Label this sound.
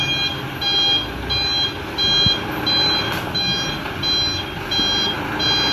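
reversing alarm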